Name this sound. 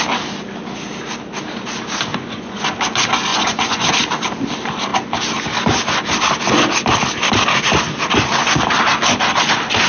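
paintbrush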